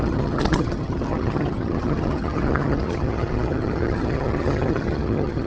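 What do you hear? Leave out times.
Mountain bike rolling fast over a dirt singletrack: tyre rumble and the rattle of the bike over bumps, with wind buffeting the microphone and scattered sharp clicks.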